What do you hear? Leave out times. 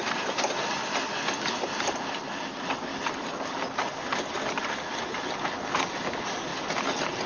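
Miniature live-steam locomotive on 7¼-inch gauge track running along, with a steady clatter of wheels over the rails.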